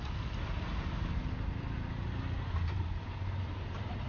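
Street traffic: motor vehicles running and passing, a steady low rumble.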